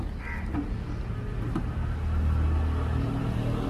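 A motor vehicle's engine hums low and steady, growing louder about two to three seconds in, with a few faint clicks and a short high chirp about half a second in.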